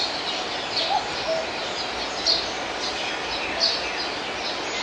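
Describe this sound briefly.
Several birds chirping and singing over a steady outdoor hiss.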